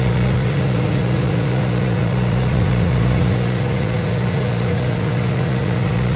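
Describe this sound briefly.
Baumalight TRL620D mini skid steer's engine running steadily while its loader raises a full IBC tote of firewood on pallet forks.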